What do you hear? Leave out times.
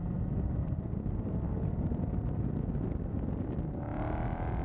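Dodge Challenger Scat Pack's 6.4-litre HEMI V8 with its mufflers deleted, heard from inside the cabin while driving.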